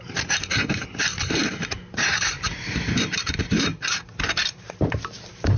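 Repeated scraping strokes, several a second, as caked-on dirt is scraped out of the metal fan housing of a Royal RY4000 upright vacuum. A couple of dull knocks near the end as the housing is handled.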